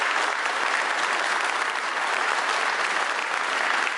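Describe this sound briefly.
Sustained applause from a crowd in a hall: many people clapping steadily, without a break, for about half a minute.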